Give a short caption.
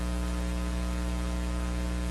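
Steady electrical mains hum with a stack of unchanging overtones and a constant background hiss. There is no sound of the steam locomotive: the film is silent.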